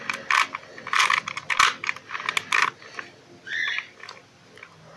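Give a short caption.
A plastic 3x3 Rubik's cube being turned by hand: quick runs of clicking and rattling as the layers snap round, in several bursts with pauses between.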